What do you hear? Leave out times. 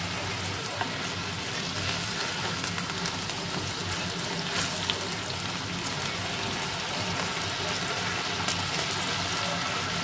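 Boneless chicken thigh steaks frying in a bubbling soy-based sauce in a nonstick grill pan: a steady sizzle with scattered small clicks and pops.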